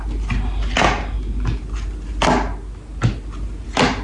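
A tarot deck being shuffled by hand: short rustles of cards, with three louder sharp card snaps about a second and a half apart.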